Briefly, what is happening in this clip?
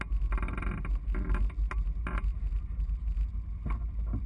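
ATV engine idling with a steady low rumble.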